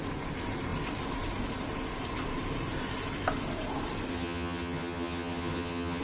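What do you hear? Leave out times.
Dry-roasted whole spices (coriander seeds, peppercorns, cloves) being scraped from a pan with a silicone spatula and tipped into a steel grinder jar.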